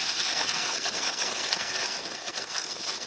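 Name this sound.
steam locomotive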